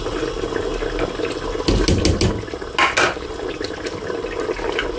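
Aloo gosht curry simmering in an open aluminium pressure cooker: a steady bubbling hiss, with a few sharp little clicks about three seconds in.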